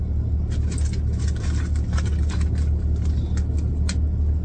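A padded bubble mailer crinkling and crackling in the hands as it is opened, over the steady low rumble of a semi-truck's diesel engine running in the cab.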